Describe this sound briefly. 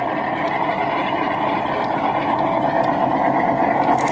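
A 5-inch gauge miniature train rolling past on its track.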